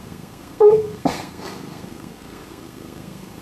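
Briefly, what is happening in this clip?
Domestic cat purring steadily as it is stroked.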